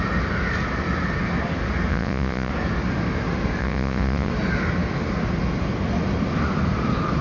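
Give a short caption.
Steady ambient noise of a busy railway station platform: a constant low rumble and hum with indistinct voices.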